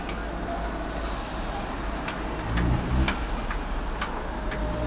pedestrian crossing, near river, Gion, Kyoto - crossings sonority
6 November 2014, ~10:00